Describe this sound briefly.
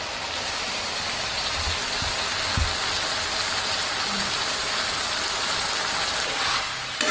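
Buffalo-meat curry sizzling with a steady hiss as it is stir-fried in a metal wok.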